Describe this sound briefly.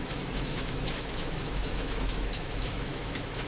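Hot oil sizzling and crackling as arsa pitha (rice-flour and jaggery cakes) fry, with irregular sharp pops over a steady hiss.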